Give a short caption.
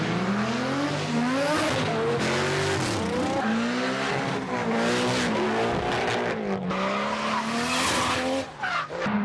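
Drift cars' engines revving up and down over and over as they slide, with tyres squealing and hissing, and two abrupt breaks between passes.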